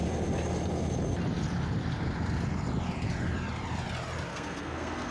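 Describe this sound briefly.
Aircraft engines running in a steady, loud drone.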